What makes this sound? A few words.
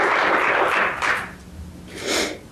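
applause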